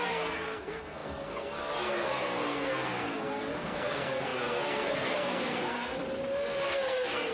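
Short-course off-road race trucks' engines revving as they pass on a dirt track, the pitch rising and falling over and over with the throttle.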